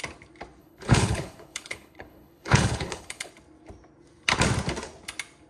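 A small single-cylinder motorcycle being kick-started over and over: three kicks, each a sudden rush of cranking noise that fades within about half a second, with the engine never catching and running.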